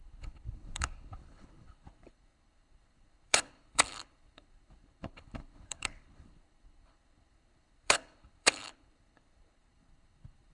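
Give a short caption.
Smena 8M's spring-operated leaf shutter firing several times, each a sharp metallic click with quieter handling clicks between.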